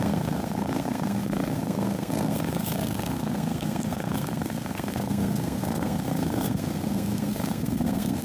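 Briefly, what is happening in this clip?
A kitten purring steadily and faintly while being brushed with a toothbrush, with a few faint clicks and scratches scattered through.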